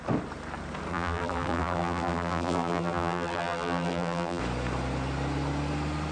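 A sedan pulling away from a gravel road shoulder: a thump just after the start, then tyres crackling over gravel and the engine running, its pitch rising gently as it drives off.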